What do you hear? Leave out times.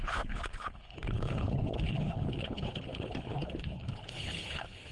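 Underwater sound of a scuba diver's breathing.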